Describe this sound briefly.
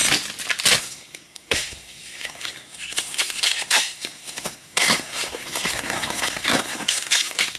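Irregular rustling, crinkling and snapping of leafy vegetation being handled and pulled, coming in bursts with short pauses between them.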